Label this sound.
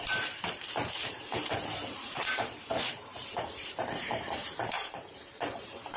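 frying pan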